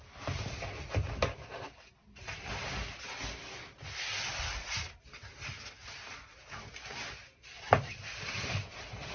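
Fabric rustling and rubbing as it is handled and smoothed by hand across a cutting mat, with a single sharp click about seven and a half seconds in.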